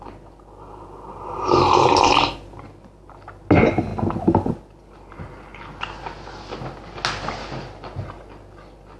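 A man sipping hot tea from a mug: a noisy slurp about one and a half seconds in, then a sharp click about three and a half seconds in, followed by soft mouth and handling noises.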